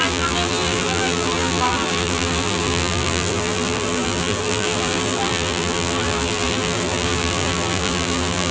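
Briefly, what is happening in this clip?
The engine of an open-sided passenger carriage with wooden benches, running steadily with a low hum under a constant wash of noise.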